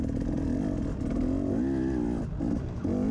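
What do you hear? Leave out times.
KTM dirt bike engine running on a trail, heard close up from the rider's position, its revs rising and falling as the throttle opens and closes.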